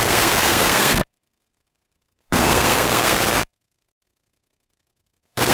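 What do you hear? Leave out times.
Loud hiss of static from a damaged videotape playing back, cutting in and out abruptly with dead silence between.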